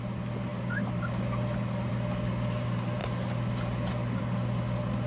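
Young Jindo-cross puppies give a few faint whimpers and squeaks while they crawl and nurse, over a steady low hum. A single sharp click comes about three seconds in.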